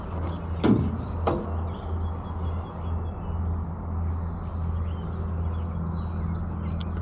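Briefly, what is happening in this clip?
Water splashing and trickling at the side of a small fishing boat.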